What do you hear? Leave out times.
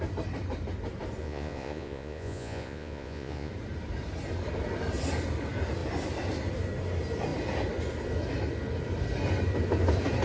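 Double-stack intermodal freight train rolling past close by: steel wheels clacking over the rail joints, with heavy rumble and a faint steady wheel squeal.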